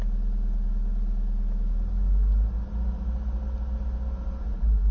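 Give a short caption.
Ford Scorpio Mk1's engine idling steadily with the car standing still, heard from inside the cabin.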